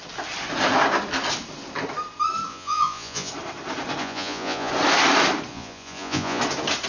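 Five-week-old golden retriever puppies moving about on plastic play equipment and a rubber mat: scuffling and knocking, with a longer, louder scuffle about five seconds in. A brief high whine from a puppy about two seconds in.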